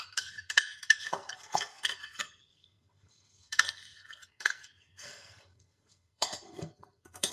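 Stainless steel lunch box containers and lids clinking and clattering as they are handled and fitted together: a run of quick knocks at first, a few single knocks in the middle, and more clatter near the end.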